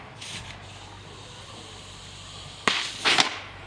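A compressed-air water bottle rocket launching: a sharp pop as the cork blows out of the pressurised bottle, about three quarters of the way in, followed at once by a short hiss of air and water spraying out.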